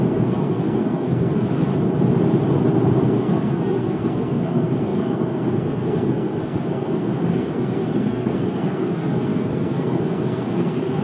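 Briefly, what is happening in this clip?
Car driving at highway speed: steady road, tyre and engine noise.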